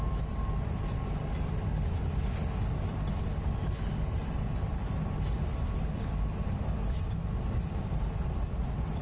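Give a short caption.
Mahindra Thar being driven, heard from inside: a steady, heavy low rumble of engine, tyres and wind noise.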